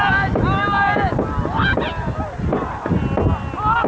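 Several voices shouting and yelling in short, high, overlapping calls, the kind heard from players and sideline spectators at a football game as the teams line up, with a few sharp knocks among them.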